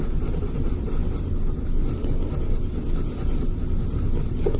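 The stick of a cut-down cotton swab stirring two-part epoxy on a sheet of paper: a soft, continuous scratching and rubbing.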